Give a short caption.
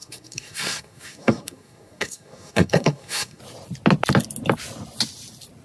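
Scattered soft knocks and clicks with brief rustles: raw chicken thighs and sausages being handled and laid into a ceramic baking dish.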